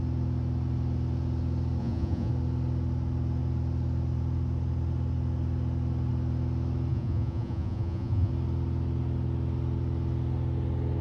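Mooney M20F's four-cylinder fuel-injected Lycoming IO-360 engine and propeller heard from inside the cockpit in flight, running steadily at one unchanging pitch.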